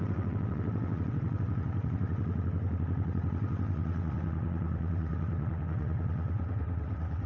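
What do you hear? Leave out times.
Harbour launch's engine running steadily with a loud, even hum as the boat moves across open water.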